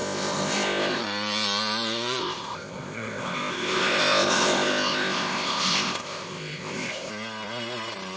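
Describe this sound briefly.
Yamaha Blaster ATV's single-cylinder two-stroke engine revving up and down as it is ridden, its pitch rising and falling with the throttle.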